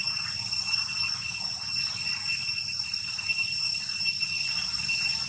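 Steady, high-pitched drone of insects in the forest, holding an even pitch throughout, over a low rumble.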